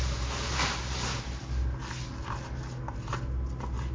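Soft rustling and handling noises, with a few light clicks, over a steady low hum.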